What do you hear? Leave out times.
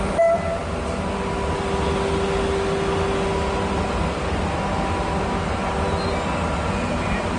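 Class 269 electric locomotive standing still with its on-board equipment running: a steady hum carrying several held tones.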